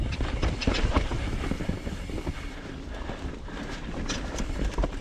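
Mountain bike riding fast down a rooty dirt trail: knobby tyres rumbling over the ground, with frequent sharp rattles and knocks from the bike as it hits roots and bumps.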